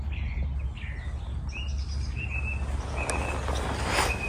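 Garden birds chirping faintly: several short, high notes spread over a few seconds above a quiet, low outdoor background, with a brief rustle about four seconds in.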